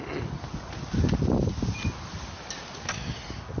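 Wind buffeting the microphone and handling rustle as the handheld camera moves, with a louder muffled rumble about one and a half seconds in.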